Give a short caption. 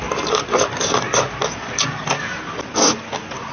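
A person slurping and chewing noodles mixed into papaya salad, with irregular wet mouth smacks and clicks.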